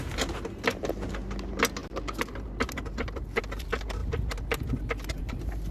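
Red hydraulic floor jack being worked under the car: a run of irregular light metallic clicks and clacks, about two or three a second, over a steady low hum.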